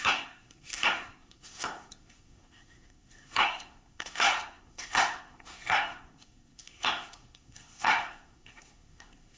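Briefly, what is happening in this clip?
Chef's knife slicing peeled yellow bell pepper into strips on a wooden cutting board.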